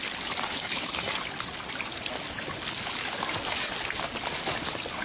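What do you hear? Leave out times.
Water poured in a thin trickle from a plastic bottle onto a goat's muzzle, with a few faint clicks.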